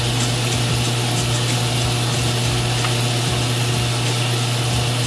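Homemade concrete metal lathe running, its motor and spindle spinning a three-jaw chuck that holds a brass rod, with a steady low hum.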